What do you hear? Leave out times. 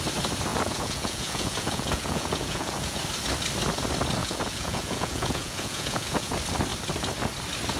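Diesel locomotive running along the line, its engine and wheels heard from the cab side window, with heavy wind noise buffeting the microphone.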